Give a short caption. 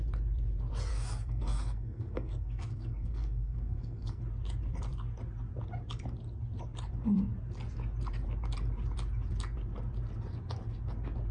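Close-up eating sounds of a person chewing vinegar-stewed salmon and rice: steady wet chewing with many small mouth clicks and smacks.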